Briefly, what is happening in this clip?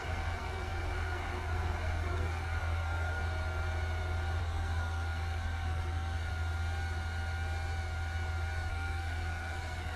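Coaxial copter's electric motors and counter-rotating propellers running in steady forward flight: a steady whine whose pitch wavers slightly, over a low hum.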